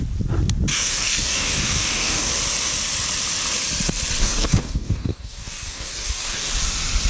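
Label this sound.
hose spray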